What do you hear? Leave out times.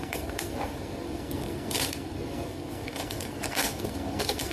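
Plastic clicks and taps from handling a COVID-19 rapid antigen test kit: about seven quick clicks as the extraction tube is capped and pressed into its holder. Three louder rustles of packaging follow as the test cassette is taken out, over a steady low hum.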